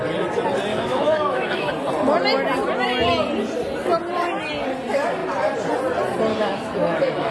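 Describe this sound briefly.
Congregation greeting and chatting with one another: many voices talking at once, overlapping, with no single voice clear.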